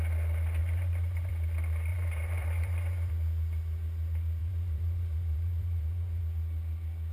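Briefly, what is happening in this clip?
Steady low drone of a PMC pea viner and its tractor running.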